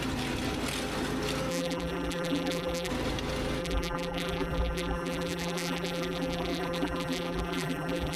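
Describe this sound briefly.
Ride-on power dethatcher's small engine running steadily under load, its spinning rake tearing dead thatch out of the lawn as it is driven along.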